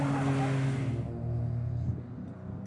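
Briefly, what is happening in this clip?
Noble M12 race car's twin-turbo V6 running hard.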